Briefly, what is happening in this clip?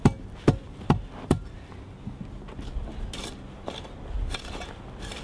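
Shovel digging and scraping dry dirt in repeated strokes.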